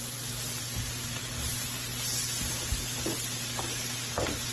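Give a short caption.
Chopped cabbage sizzling as it fries over high heat in bacon grease and butter in a large skillet, stirred steadily with a wooden spoon that scrapes through the pan. A few sharp knocks of the spoon against the pan.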